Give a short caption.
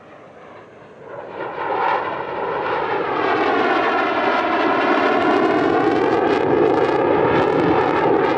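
Dassault Mirage 2000-9 fighter jet flying past.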